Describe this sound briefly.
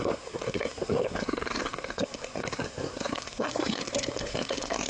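Irregular small clicks, knocks and scraping from hands working on a Printrbot 3D printer's Z axis, turning the threaded rod and fitting the wooden carriage block onto the rods.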